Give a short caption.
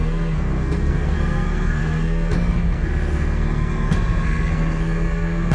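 KTM RC 200 motorcycle engine accelerating hard, its pitch rising steadily as it revs through the gears.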